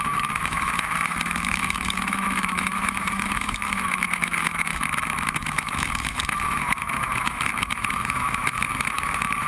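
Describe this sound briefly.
Racing kart engine running hard under the onboard camera, its note climbing slowly and dropping back several times with speed through the corners, over constant wind rush on the microphone.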